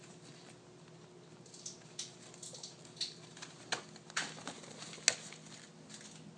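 Kitten pouncing on and scrabbling at a fabric pop-up cat tunnel: scattered rustles and light taps that pick up about one and a half seconds in, over a faint steady hum.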